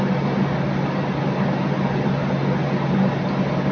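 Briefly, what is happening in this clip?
Steady machine hum: a constant low drone under an even hiss, unchanging throughout.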